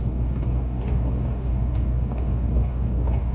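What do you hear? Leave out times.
Steady low engine rumble running without change.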